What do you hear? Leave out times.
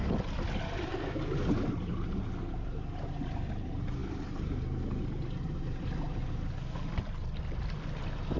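Wind buffeting the microphone over water sloshing against a small boat's hull at sea.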